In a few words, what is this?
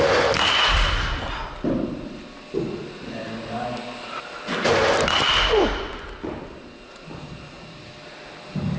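baseball bat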